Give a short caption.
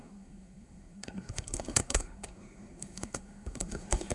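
Typing on a computer keyboard.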